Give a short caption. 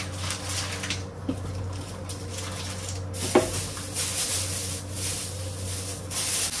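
Kitchen tidying sounds: a plastic bag rustling and crinkling as it is handled.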